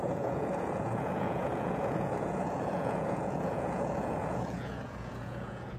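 Gas torch flame hissing steadily while it heats the tip of an electroformed copper cone on its lead former. The hiss weakens about five seconds in and cuts off about a second later as the torch is taken away.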